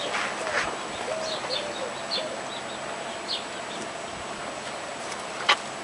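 Birds chirping in short, scattered high calls, with a few short lower calls in the first half, and one sharp click about five seconds in.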